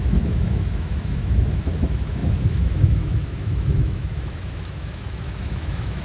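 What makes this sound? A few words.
thunderstorm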